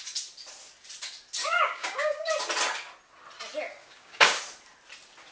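A child's wordless voice rising and falling about one and a half seconds in, then one sharp clatter of a kitchen utensil about four seconds in, the loudest sound here.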